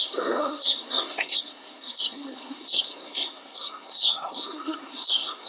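Small birds chirping faintly, a steady run of short, high chirps several times a second.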